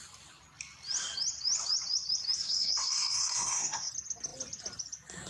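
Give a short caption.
A bird calling.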